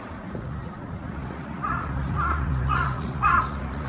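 A crow cawing four times, about two caws a second, the last one loudest, after a small bird's quick run of high chirps.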